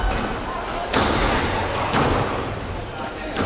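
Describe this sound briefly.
A squash rally.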